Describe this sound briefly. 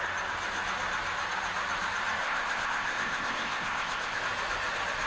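Model trains running on a large model railway layout: a steady whirring hum without sharp clicks.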